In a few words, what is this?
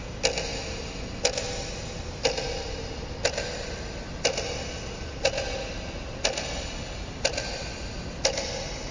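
clock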